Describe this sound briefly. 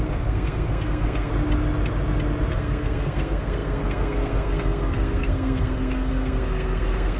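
A truck's diesel engine heard from inside the cab: a steady low drone as the truck rolls slowly, its note rising and falling gently. A faint regular ticking runs along with it.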